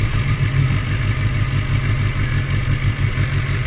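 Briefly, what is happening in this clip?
Kawasaki ZX10R sportbike's inline-four engine running at low revs, a steady low rumbling pulse from the exhaust as the bike rolls slowly.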